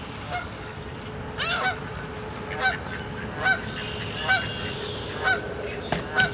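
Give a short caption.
Waterfowl calling.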